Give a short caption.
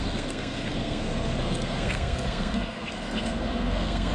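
Large expedition truck's engine running as it drives slowly in along a gravel track, mixed with a steady, shifting low rumble of wind on the microphone.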